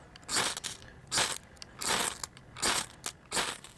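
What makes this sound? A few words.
ferro rod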